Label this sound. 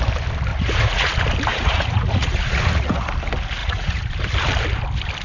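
kayak paddle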